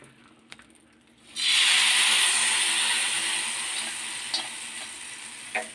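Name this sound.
sizzling oil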